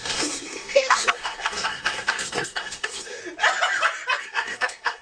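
A person laughing in short, choppy bursts.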